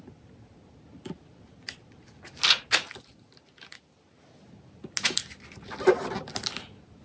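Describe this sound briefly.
A page of a paper LEGO instruction booklet being turned.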